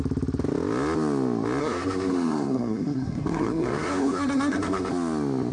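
Honda CBR125R's single-cylinder 125 cc four-stroke engine through a Scorpion aftermarket exhaust, just started and revved up and down four or five times, the pitch climbing and falling with each blip of the throttle.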